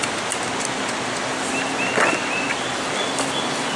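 A garden rake working through damp garden soil to spread it and break up clumps: a few faint scrapes and ticks, with one louder strike about two seconds in.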